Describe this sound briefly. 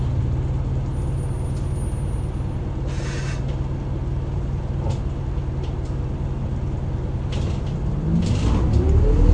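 Isuzu Erga Mio bus's four-cylinder diesel engine heard from inside the bus.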